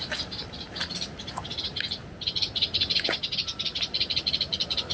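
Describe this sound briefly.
Frogs calling in a dense chorus of rapid pulsing trills.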